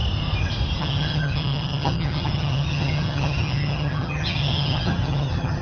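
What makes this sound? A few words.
duck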